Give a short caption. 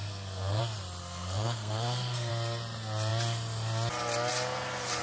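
Petrol brush cutter running under load, its engine pitch wavering up and down as it cuts through weeds and grass.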